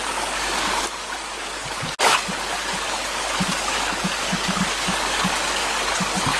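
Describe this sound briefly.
Water splashing from a bamboo pipe and running over the rocks of a shallow stream: a steady rush of water.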